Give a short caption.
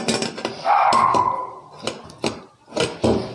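Stainless steel lid of a 3-litre pressure cooker being fitted onto its pot: a string of sharp metal clinks and knocks, with short scraping stretches as the lid is worked and turned into place.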